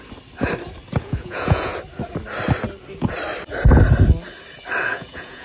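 A woman breathing hard and noisily, a breath about every second, out of breath from climbing stone steps. A heavy low thump comes about four seconds in.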